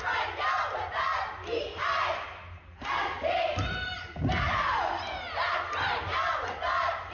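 Cheerleading squad shouting a cheer in unison: short, rhythmic shouted phrases with brief breaks between them, echoing in a gym. A low thud comes about four seconds in.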